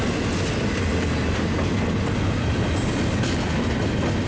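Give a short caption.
Norfolk Southern double-stack intermodal freight train rolling steadily past: continuous loud rumble of well-car wheels on the rails with clickety-clack at the rail joints. A few brief high wheel squeals rise above it.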